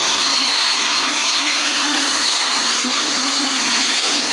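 Steady rushing of air from a small electric blower, with a low motor hum under it.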